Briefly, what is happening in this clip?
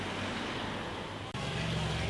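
Street traffic ambience.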